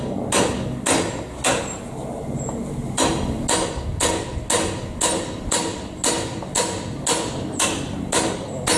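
Repeated hammer blows on metal in a Krone BigPack baler, about two a second, each with a sharp ringing clang. Four strikes, a pause of about a second and a half, then a steady run of about a dozen more.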